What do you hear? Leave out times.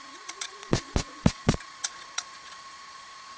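Steel parts clink and knock on a steel workbench as a roller end is fitted over a stub shaft.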